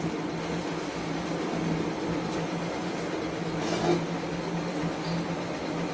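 A steady low hum, with a short light metal scrape about four seconds in as the aluminium lid of the preheating pot is lifted off with a cloth.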